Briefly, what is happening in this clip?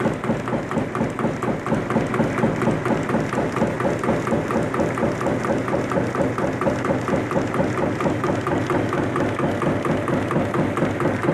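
Sawdust briquetting press running.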